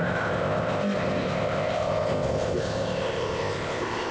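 Paramotor's propeller engine running steadily overhead, its pitch drifting slowly up and down.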